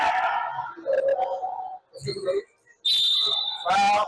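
A referee's whistle blown once near the end, a steady shrill tone lasting about a second. It follows loud shouting voices in the first second.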